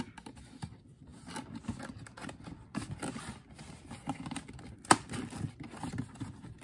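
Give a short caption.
Fingers scratching, picking and tapping at a cardboard Air Jordan 35 shoebox while trying to pry it open, with bits of cardboard tearing: a dense, irregular patter of small scratches and clicks, sped up in fast-forward.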